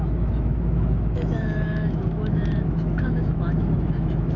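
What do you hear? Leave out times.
Steady airliner cabin noise in flight.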